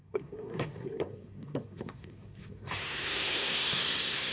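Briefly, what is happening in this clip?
Kitchen things knocked and handled on a counter, a string of sharp clatters.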